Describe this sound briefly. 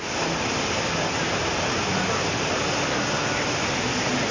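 Large fountain's water jet splashing steadily into its pool, a continuous rushing sound.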